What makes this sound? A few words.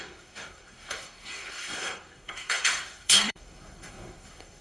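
sev press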